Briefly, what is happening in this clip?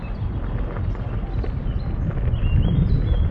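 A songbird singing a run of short, high whistled notes, many of them stepping down in pitch, over a steady low rumble.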